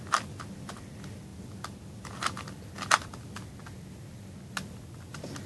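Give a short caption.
A plastic Rubik's Cube being turned by hand: irregular clicks and clacks as its layers are twisted and snap into place.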